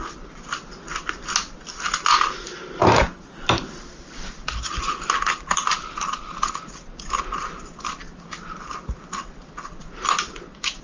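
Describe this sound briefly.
Irregular small clicks, rustles and knocks of hands handling an RC tyre, wheel and metal worm-gear hose clamps.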